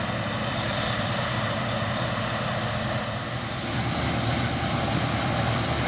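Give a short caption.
Claas Lexion combine harvesters running while cutting wheat, a steady engine and machinery drone.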